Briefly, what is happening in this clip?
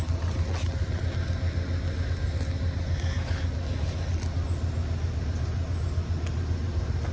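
Amtrak Superliner passenger train rolling out along the track.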